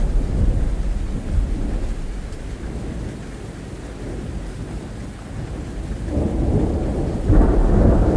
Rain & Thunder
Rain and thunder with some added rumbles to make the thunder more powerful.
storm, weather, thunderstorm